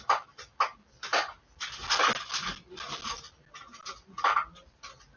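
Handling noise as things are rummaged through and moved about: irregular clicks and knocks with a rustling spell near the middle, and two sharper knocks about a second and a half and four and a half seconds in.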